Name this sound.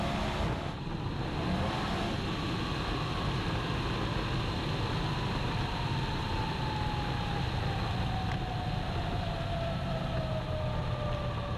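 car engine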